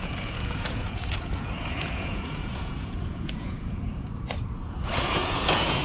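Traxxas TRX-4 RC crawler's electric motor and gearbox whining faintly as it climbs over rocks, with scattered clicks from the tyres and chassis on stone, all under a heavy low rumble on the microphone. A louder rush of noise comes in about five and a half seconds in.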